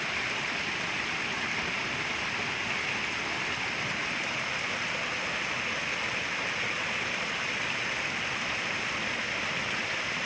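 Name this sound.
running water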